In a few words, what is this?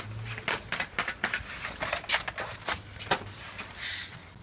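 clicks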